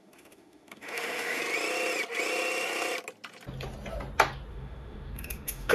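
Electric sewing machine stitching fabric onto a paper tag: it stops, a few small clicks follow, then it stitches again for about two seconds, speeding up before it stops. Near the end come two sharp snips as thread snips cut the loose threads.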